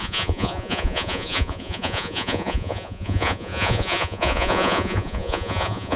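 Close-miked eating sounds: chewing and soft mouth clicks, with light rustling, in quick irregular succession.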